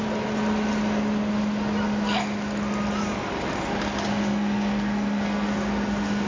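Street ambience: a steady low engine-like hum over a constant wash of traffic noise, with distant voices.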